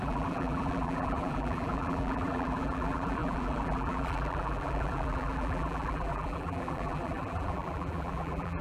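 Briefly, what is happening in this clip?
Heavy truck's diesel engine running steadily under light load, heard from inside the cab as the truck creeps along at low speed.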